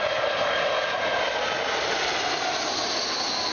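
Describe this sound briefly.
Vickers VC10's four Rolls-Royce Conway jet engines running loud as the airliner passes low overhead on its landing approach: a steady rumble under several whining tones that slide slowly down in pitch.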